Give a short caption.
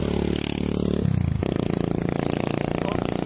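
Motorcycle engine running steadily on the move.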